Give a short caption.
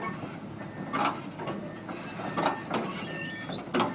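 Komatsu PC200LC hydraulic excavator's six-cylinder diesel running steadily while it is manoeuvred on a lowboy trailer, with several sharp knocks.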